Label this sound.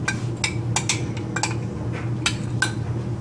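clinking objects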